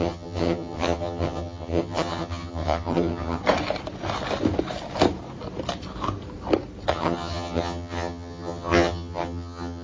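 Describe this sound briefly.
Hard clear ice being bitten and crunched between the teeth: a fast, irregular run of crisp cracks, mixed with a metal spoon scraping and knocking against ice chunks in a bowl.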